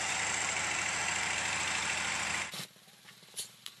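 Diesel engine of a truck-mounted crane running steadily, then cutting off abruptly about two-thirds of the way in. A few faint clicks follow, with one sharp tick near the end.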